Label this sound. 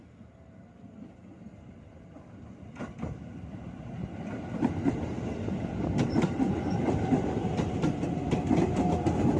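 commuter train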